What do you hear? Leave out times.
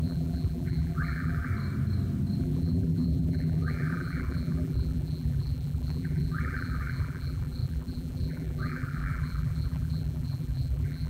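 Low, steady rumble of a Boeing C-17A Globemaster III's four turbofan engines climbing away after takeoff. Over it, night insects.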